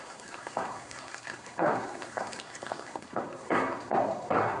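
Wire whisk beating ghee and powdered sugar in a glass bowl, its wires clinking against the glass in repeated sharp, briefly ringing knocks. The knocks come faster toward the end.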